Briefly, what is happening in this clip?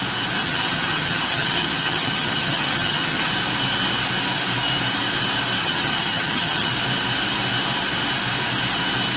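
Bowl-lift stand mixer running steadily, its wire whisk beating egg whites in a stainless steel bowl: a constant motor whir with a thin high tone on top. The whites are nearly at stiff peaks as egg yolks are beaten in.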